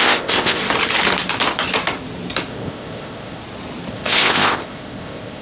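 Paper food wrapper crinkling faintly as food is handled, in a cluster of rustles over the first two seconds and a shorter one about four seconds in.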